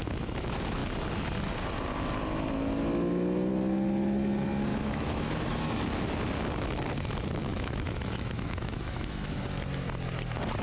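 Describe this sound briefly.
Ducati Monster S4RS's L-twin engine accelerating hard, its pitch rising several times as it revs up through the gears, over a loud steady rush of wind noise.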